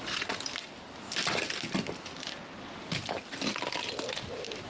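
Bricks knocking and clattering against each other as a loose brick pillar is worked by hand: a run of sharp knocks, the loudest about one and a half seconds in and another about three seconds in.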